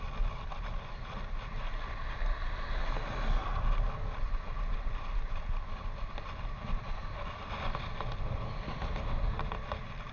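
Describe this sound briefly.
Wind rumbling and buffeting over a bicycle-mounted camera's microphone while the bike rolls along the road, with tyre noise underneath and a few sharp knocks.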